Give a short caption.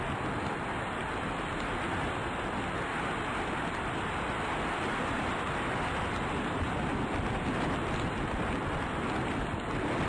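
Wind and rain from a close F3 tornado hitting a ground-level probe camera: a loud, steady rushing noise.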